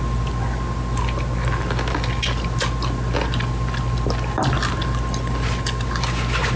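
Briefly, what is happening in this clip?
A person chewing a piece of raw lemon: faint wet mouth clicks and smacks.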